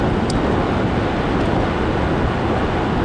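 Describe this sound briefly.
Steady road noise from inside a moving car: tyre and engine rumble in the cabin, with a few faint ticks.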